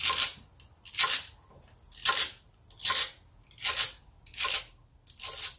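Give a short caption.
Kitchen knife chopping celery stalks on a wooden cutting board.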